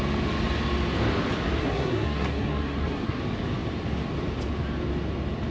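Steady hiss of rain and wet street noise, with the low hum of a vehicle's engine in the first half.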